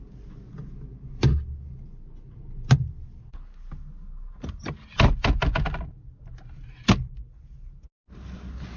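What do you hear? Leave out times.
Sharp clicks and knocks from a Volvo 240's interior fittings.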